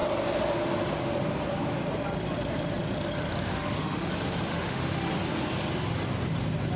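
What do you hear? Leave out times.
Road traffic: trucks passing close by one after another, engines and tyres making a loud, continuous noise that swells as each one goes past.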